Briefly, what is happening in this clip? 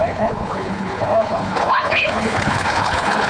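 Voices of roadside spectators as a bunch of racing cyclists passes.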